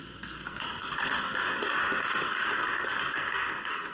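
Applause: many hands clapping, swelling about a second in and fading away near the end.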